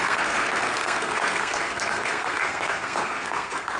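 A roomful of people applauding with many overlapping hand claps, thinning out and fading toward the end.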